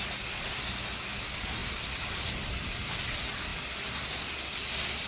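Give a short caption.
Spray foam gun hissing steadily as it sprays polyurethane foam, with a low steady hum underneath.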